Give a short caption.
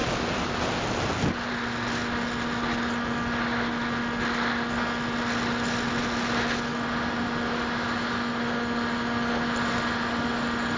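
SkyHunter FPV plane's electric motor and propeller, picked up on the onboard camera.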